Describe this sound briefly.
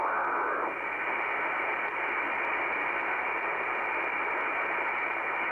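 Icom IC-R8500 shortwave receiver's speaker hissing with band static in USB mode as the tuning knob is swept up through the 10 MHz band.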